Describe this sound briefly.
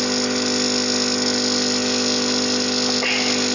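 Hot air rework station running steadily while heating a chip's pins: an even hum with air hiss from the blower.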